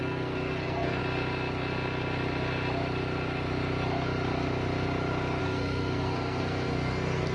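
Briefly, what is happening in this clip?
A small engine running steadily at an even speed, its pitch and level unchanging throughout.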